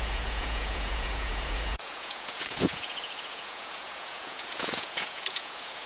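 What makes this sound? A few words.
squirrel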